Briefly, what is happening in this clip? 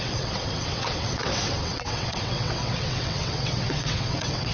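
Steady high-pitched insect drone of forest ambience, over a low rumble.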